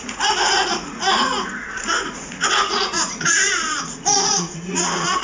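Baby laughing in repeated short bursts, with a loud high-pitched squealing laugh about halfway through.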